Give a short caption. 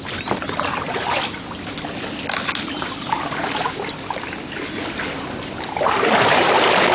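Canoe paddle strokes in a river.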